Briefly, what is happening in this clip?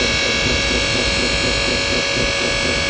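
Hydraulic pump motor of a radio-controlled model dump truck whining steadily as it raises the tipper body to dump a load of soil.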